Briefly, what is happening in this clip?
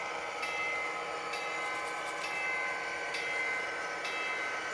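HO-scale model train rolling past with a steady whine of several tones and evenly spaced clicks from the wheels crossing rail joints.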